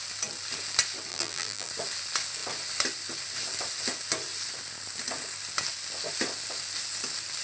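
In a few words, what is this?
stir-frying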